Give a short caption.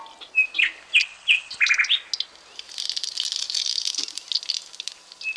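Dried red chillies crackling and popping in hot oil in a wok.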